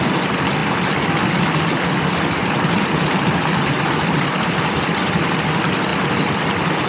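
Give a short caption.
Steady rushing and splashing of water running down a stepped cascade fountain.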